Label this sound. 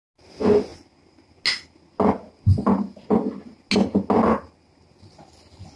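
spoon and pan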